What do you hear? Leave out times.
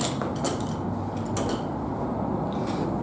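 Handheld walking through a debris-strewn room: a steady low rumble of movement with scattered light clinks and clicks of loose debris.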